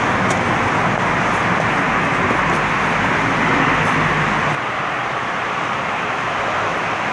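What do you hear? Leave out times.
Steady outdoor background noise with a low, traffic-like rumble, changing abruptly several times.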